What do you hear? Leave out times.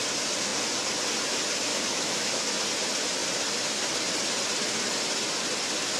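Foxnut dehulling and separating machine running, its vibration motors shaking a mesh screen deck as the foxnut seeds rattle across it in a steady, dense hiss.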